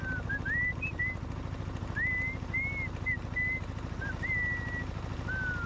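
A man whistling a tune: a string of short and held notes that slide up and down. Under it runs the steady, loud, low throb of the boat's engine.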